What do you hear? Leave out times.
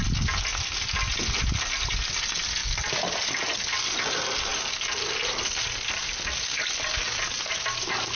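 Freshly hot-smoked meat sizzling on the wire grate of a wood-fired smokehouse, a steady crackling hiss with small pops.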